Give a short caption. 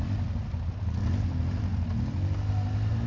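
Quad bike (ATV) engine revving again and again, pitch climbing and falling, as it is driven through deep mud ruts.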